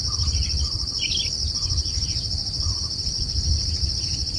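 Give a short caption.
Steady, high-pitched insect trill, cricket-like, running without a break over a low rumble.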